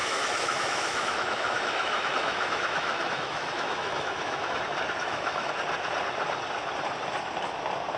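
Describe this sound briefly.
Narrow-gauge steam locomotive working hard as it passes with a long goods train.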